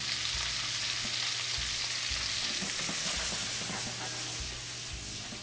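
Fresh asparagus sautéing in a hot skillet: a loud, even sizzle that starts suddenly and slowly eases off.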